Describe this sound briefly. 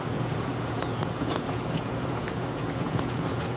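Pot of chicken and papaya soup simmering on the stove: a steady bubbling with many small irregular pops.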